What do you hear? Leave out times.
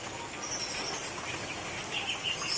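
Small wild birds chirping in short, scattered bursts of high notes over a faint steady hiss, with a few sharp clicks.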